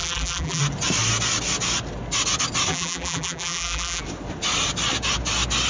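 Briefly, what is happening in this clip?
Dupli-Color High Heat aerosol spray can hissing in many short on-off bursts.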